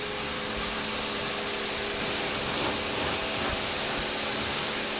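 Electric pressure washer running steadily, its motor humming under the hiss of the high-pressure water jet rinsing a car.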